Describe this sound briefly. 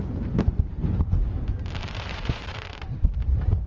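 Aerial fireworks shells bursting: a series of sharp bangs spaced irregularly.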